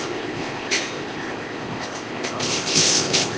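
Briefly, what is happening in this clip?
Wallpaper rustling and scraping in short bursts, a handful of times, as a sheet is pressed and smoothed onto the wall by hand, over a steady low hum.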